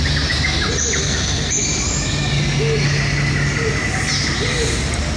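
Rainforest birds calling over one another: scattered high chirps and whistles, and a low swooping note repeated about every second and a half, over a steady low hum.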